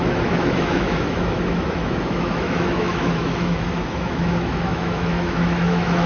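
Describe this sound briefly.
New York City Subway R211 train running into a station platform and coming to a stop, its wheel and motor noise under a steady electrical hum. Later the noise of an R211 train standing at a platform with its doors open.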